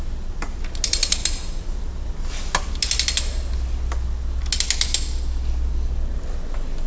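Ratchet of a torque wrench clicking in three short runs of quick clicks, about two seconds apart, while the camshaft adjuster bolts on a Mercedes M156 V8 are tightened to 115 N·m.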